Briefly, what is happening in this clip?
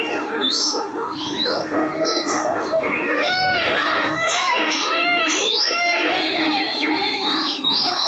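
A busy chorus of many small birds chirping, lots of short arched notes overlapping.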